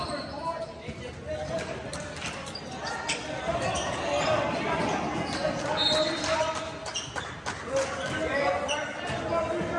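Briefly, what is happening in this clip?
A basketball bouncing on a hardwood gym floor during play, with repeated sharp knocks that echo in a large hall, over background voices of players and spectators.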